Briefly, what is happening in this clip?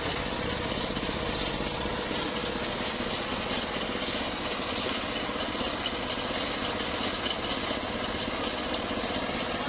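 Large engine-driven circular saw ripping lengthwise through a teak log, a steady motor hum under the hiss of the blade in the wood.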